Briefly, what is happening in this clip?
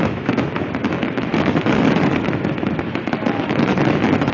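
Aerial fireworks display.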